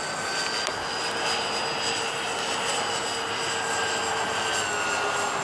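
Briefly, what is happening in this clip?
RC model B-26 bomber flying past.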